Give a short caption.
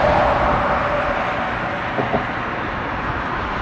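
Road traffic and wind rumbling on the microphone while riding an electric bike, with a few light knocks.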